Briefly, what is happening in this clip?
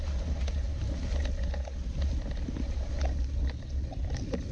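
Mountain bike riding down a wet, muddy trail, heard through a bike-mounted GoPro: heavy wind rumble on the microphone, tyre noise and frequent rattles and knocks from the bike going over bumps.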